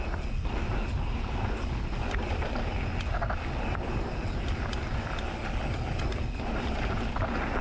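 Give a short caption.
Mountain bike rolling down a dirt and gravel trail: a steady rush of wind on the microphone and tyre noise, with frequent clicks and knocks from the bike over the rough ground.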